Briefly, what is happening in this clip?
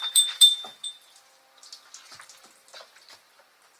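Water sprayed from a hose splashing over a cow's hide, with bursts of high, bell-like chiming.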